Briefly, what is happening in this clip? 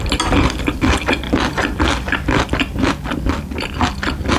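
Close-miked crunching and chewing of a crisp deep-fried Monte Cristo sandwich.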